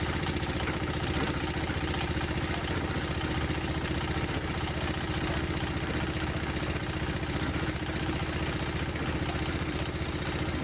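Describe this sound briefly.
An engine running steadily.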